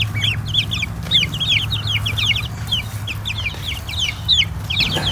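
A small flock of five-to-six-week-old chicks and ducklings peeping: many short, high, falling chirps, several a second and overlapping, over a low steady hum.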